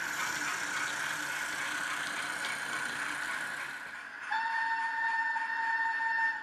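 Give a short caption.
Steam locomotive sound.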